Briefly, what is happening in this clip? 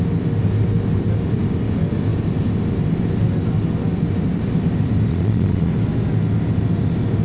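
Cabin noise inside a British Aerospace Jetstream 32 in flight: its twin Garrett TPE331 turboprops and propellers give a loud, steady drone. The drone has a deep hum and a fixed higher tone running through it.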